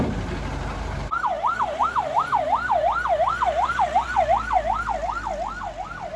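Ambulance siren in a fast yelp, its pitch sweeping up and down about three times a second. It starts about a second in, after a low rumble and a single sharp knock, and fades a little toward the end.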